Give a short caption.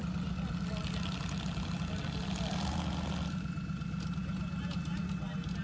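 Fox-body Mustang drag car's engine running loudly at low speed as it moves through the pits, with a deep, steady rumble.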